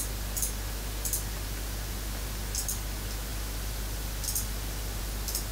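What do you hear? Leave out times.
Computer mouse clicks and keyboard keystrokes.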